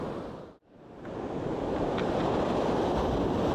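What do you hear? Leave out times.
Ocean surf washing on a beach, a steady rushing wash with wind on the microphone.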